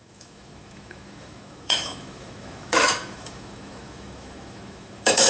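Steel spoon scraping and clinking against a non-stick pan and plate while scooping out macaroni: three short clatters, about one and a half, two and a half and five seconds in, the last the loudest.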